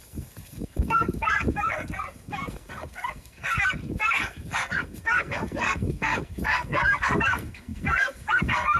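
Cattle-working dogs yipping and barking in quick runs of short, high yelps, several a second, as they drive a bunch of cattle. A louder rushing noise joins near the end.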